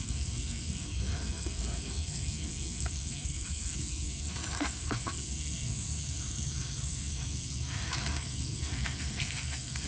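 Steady high-pitched insect chorus, with a few short sharp clicks about four and a half seconds in and again around seven and a half to nine and a half seconds in.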